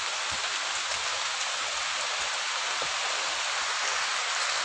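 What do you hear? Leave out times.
Steady rain falling on foliage and water, a dense even hiss.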